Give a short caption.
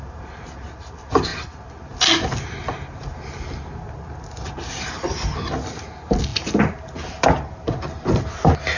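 Kitchen knife slicing raw venison into steaks on a wooden butcher's block, heard faintly. Scattered sharp taps come as the blade meets the board, with soft rubbing of the knife through the meat between them.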